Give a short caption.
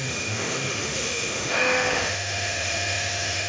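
Grizzly X2 CNC mill's spindle running as an end mill cuts 6061 aluminum: a steady whine with a high hiss of cutting.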